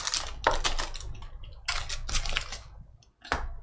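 Foil wrapper of a trading card pack crinkling and tearing as the pack is opened and the cards are pulled out, in a few short rustling bursts with a brief crackle near the end.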